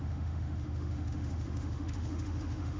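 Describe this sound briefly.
Sandrail's LS1 V8 engine idling steadily.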